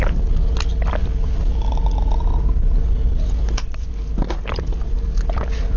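Sharp clicks and taps of small soda cans being handled, picked up and lifted to the mouth, with mouth sounds, over a steady low rumble and a faint steady hum.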